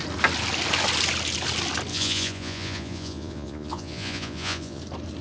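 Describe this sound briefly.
Wet gill net being hauled up over the gunwale of a small wooden boat, water trickling and dripping off the mesh back into the river, with scattered clicks and knocks of the net against the hull.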